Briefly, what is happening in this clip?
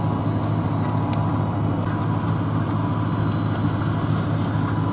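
John Deere 8R tractor's six-cylinder diesel engine running steadily under load while pulling a 16-row planter, a constant low drone with no changes in speed.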